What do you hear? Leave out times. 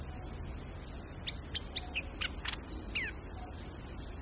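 Bulbuls calling in short, quick chirps that come in clusters.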